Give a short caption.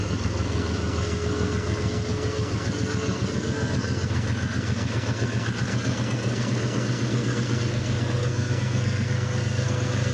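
Pakistan Railways GEU-20 (GE U20C) diesel-electric locomotive's twelve-cylinder diesel engine running, heard close beside the long hood.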